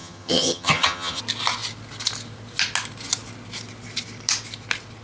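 Plastic blister packaging of an eyeshadow being pried and pulled apart by hand: a string of sharp, irregular crackling clicks, with the product glued into its card backing.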